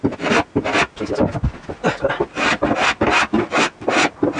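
Sandpaper rubbed back and forth along the edge of a plywood strip in quick scratchy strokes, about three or four a second, smoothing and rounding the edge.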